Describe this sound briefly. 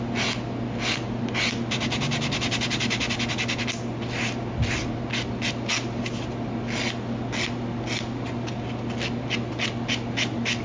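Hand nail file rasping back and forth across a long gel nail, filing down the gel coat for removal.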